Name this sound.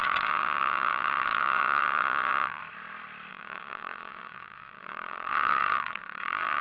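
buggy engine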